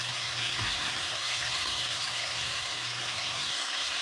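Chicken pieces deep-frying in hot oil in a stainless steel pot, a steady sizzling hiss. Metal tongs click against the pot twice as the pieces are turned.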